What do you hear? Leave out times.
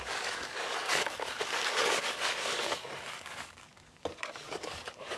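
Paper handling: a cardboard mailing box is opened and a tissue-paper-wrapped package is slid out, rustling and crinkling.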